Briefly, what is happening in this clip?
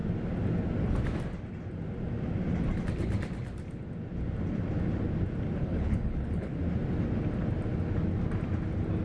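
Scania K280UB bus's 9.3-litre five-cylinder DC9 diesel engine and driveline running under way, heard from inside the bus.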